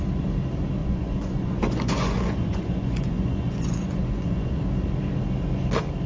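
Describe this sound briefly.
Whole roasted coffee beans poured a few at a time into a glass tumbler: about a dozen short, irregular clattering rattles of beans hitting glass, over a steady low hum.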